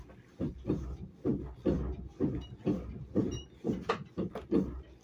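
A person's short, rhythmic grunting sounds, about two and a half a second.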